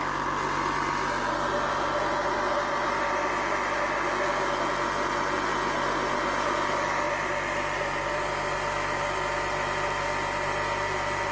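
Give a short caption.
Live-steam model steam engine running fast and steady on 1 bar of steam, a dense mechanical whir.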